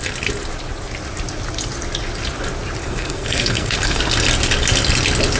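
Kitchen tap turned on about three and a half seconds in, water running and splashing into the sink, growing louder toward the end.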